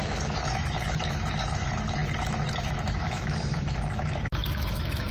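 Steady stream of liquid pouring from a hose into a plastic bowl, forced out of a sealed carbon-fibre go-kart fuel tank by about 6 PSI of air pressure, which is emptying the tank.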